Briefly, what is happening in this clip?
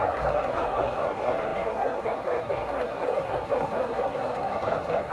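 Tinplate standard-gauge electric toy trains running on metal track: a steady rumble and clatter of wheels and motors as a passenger train and a locomotive pulling a tank car pass by.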